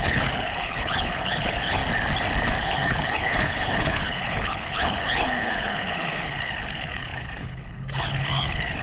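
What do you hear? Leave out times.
Brushless electric motor and drivetrain of a 1/16 scale RC truck whining while it drives, heard from on board with tyre noise on asphalt. The whine rises and falls in pitch with the throttle.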